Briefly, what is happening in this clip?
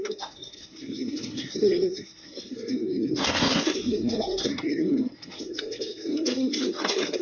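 Domestic pigeons cooing over and over, low throaty coos overlapping one another.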